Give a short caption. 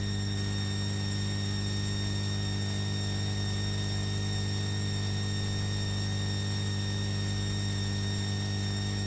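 Steady electrical mains hum with hiss and a faint high-pitched whine, unchanging.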